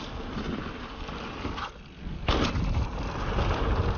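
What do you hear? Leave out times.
Mountain bike descending a dirt trail at speed: steady wind noise on the microphone mixed with tyre noise and the bike rattling over bumps.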